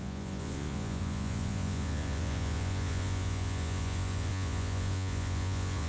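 Car engine idling steadily, its tailpipes packed with rags so the blocked exhaust gas is forced out of any leak. A low, even hum.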